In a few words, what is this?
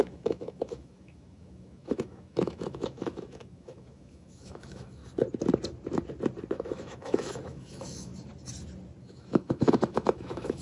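hairbrush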